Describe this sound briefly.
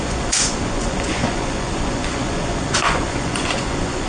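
Small, sharp clicks and taps of a small Phillips screwdriver working tiny screws out of a Samsung Series 9 ultrabook's bottom case: a handful of separate clicks at uneven gaps.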